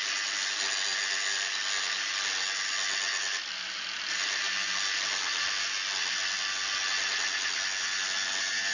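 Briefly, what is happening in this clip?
Angle grinder with a thin cut-off disc cutting through a sheet of steel: a loud, steady grinding screech.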